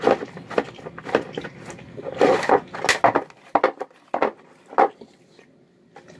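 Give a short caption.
A dog eating wet food of chicken, green beans and rice from a bowl: quick, irregular chewing and smacking.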